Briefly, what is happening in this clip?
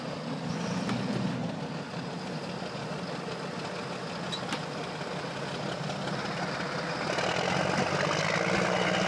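Bulldozers' diesel engines working under load, pulling.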